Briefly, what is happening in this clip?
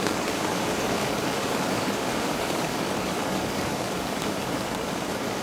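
Steady rain falling on a car, heard from inside the cabin as an even hiss.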